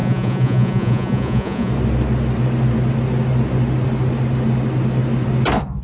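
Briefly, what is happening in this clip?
Steady mechanical drone with a low hum.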